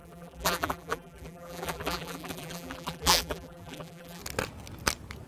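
Thin plastic packaging crinkling and crackling in a handful of short bursts, loudest about three seconds in, as a plastic takeout container is unwrapped and opened.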